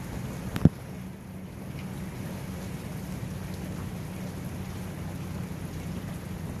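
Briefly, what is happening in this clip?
Steady rain falling, an even hiss with no rhythm.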